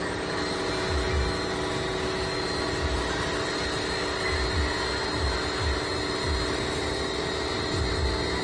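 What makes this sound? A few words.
electric pump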